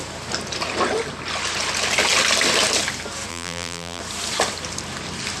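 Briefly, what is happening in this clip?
Wet sheer curtain being hand-rinsed in a plastic basin of soapy water: water sloshing, splashing and dripping in repeated swells as the cloth is lifted, squeezed and dunked.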